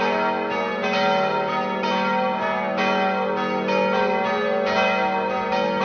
The church bells at the Mother Gods Procession day.
Clervaux, Prozessionsglocken
Die Kirchenglocken am Tag der Muttergottesprozession. Aufgenommen von Pierre Obertin im Mai 2011.
Clervaux, procession de cloches
Les cloches de l’église le jour de la procession de la Vierge. Enregistré par Pierre Obertin en mai 2011.
Project - Klangraum Our - topographic field recordings, sound objects and social ambiences